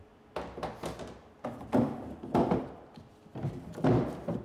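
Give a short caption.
Kitchen equipment being handled.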